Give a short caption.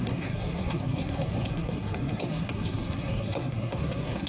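Steady low hum of running machinery, with scattered small metallic clicks and taps as ring-terminal wires and a screwdriver are worked at a contactor's terminal screws.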